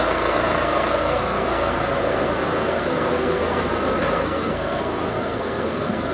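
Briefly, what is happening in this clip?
Steady running noise of a motor vehicle's engine.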